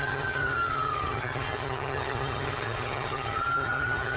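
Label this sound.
train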